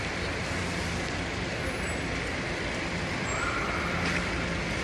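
Steady city street traffic noise: cars and buses passing together in a constant low rumble, with a faint high whine that comes and goes.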